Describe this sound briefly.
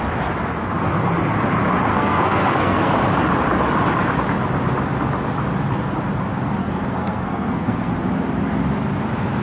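City street traffic noise.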